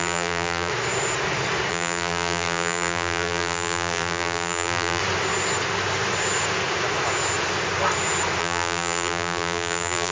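Steady outdoor background noise: a faint, even hum of distant road traffic.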